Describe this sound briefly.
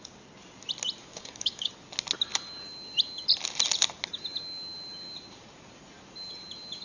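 A young chick peeping over and over in short, high chirps, with a few longer held peeps.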